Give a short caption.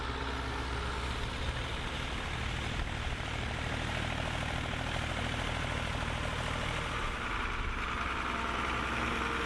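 Diesel tractor engines running steadily under load while pulling ploughs through the soil, the nearest a Zetor tractor.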